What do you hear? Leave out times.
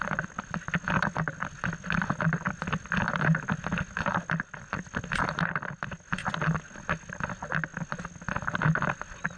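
Handling noise from an action camera carried while walking: a steady run of knocks, bumps and rubbing from the swinging camera, with footsteps. A faint steady high whine sits underneath.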